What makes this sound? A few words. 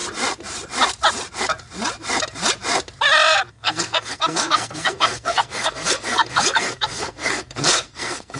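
rasping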